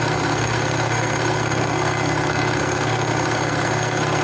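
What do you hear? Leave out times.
Front-loading washing machine on a 1200 spin cycle: the drum spinning at high speed with a steady motor whine and hum.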